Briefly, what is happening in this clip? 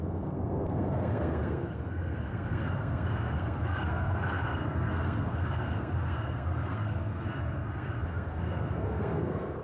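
A German ICE 1 high-speed electric train passing at speed.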